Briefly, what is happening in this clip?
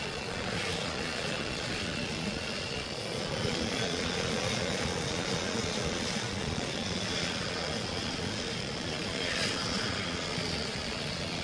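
Jet engines running on an aircraft carrier's flight deck.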